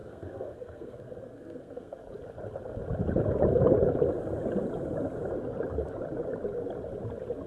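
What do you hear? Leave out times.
Scuba divers' exhaled air bubbling from their regulators, heard on an underwater camera.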